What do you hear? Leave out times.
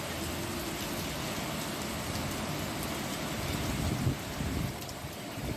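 Heavy rain pouring down steadily.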